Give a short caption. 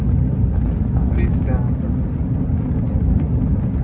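Steady low drone of a vehicle's engine and tyres on an unpaved road, heard from inside the cabin while driving, with faint voices in the background.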